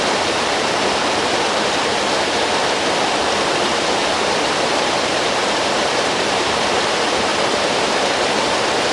On the bridge over the Neglinka river. You can hear the water rushing. Day. Warm winter.